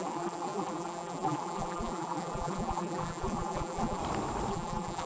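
A car driving along a city street, heard from inside: a steady, loud rumble of road and engine noise.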